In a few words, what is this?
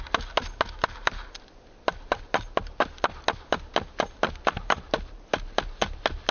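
hatchet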